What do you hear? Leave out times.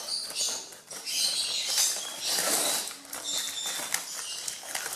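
A taped cardboard parcel being torn open by hand around a wire bird-shipping cage: repeated tearing, crackling and rustling of cardboard, tape and paper.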